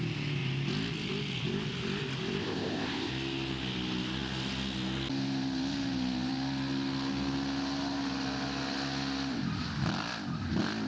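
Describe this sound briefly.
Side-by-side UTV engine running at high revs.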